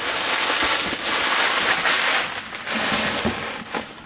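Bubble wrap crinkling and rustling as a boxed plastic model kit is pulled out of it and handled, the crackle dying down near the end.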